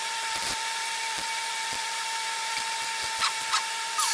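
Steady whine and hiss of a shop air compressor running, with a few light metal clicks and a short squeak near the end.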